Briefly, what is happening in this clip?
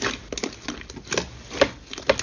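Purple fluffy slime kneaded, stretched and poked with the fingers in a metal tray, giving a rapid, irregular run of sharp crackling pops.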